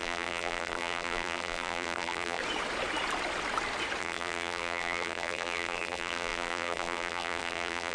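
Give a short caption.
Steady rushing noise like running water.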